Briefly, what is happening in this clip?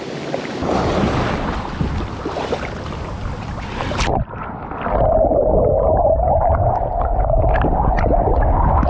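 Surf and wind noise on the microphone.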